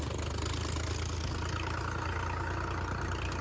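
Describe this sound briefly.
Farm tractor engine running steadily while towing a wooden trailer, heard from the trailer.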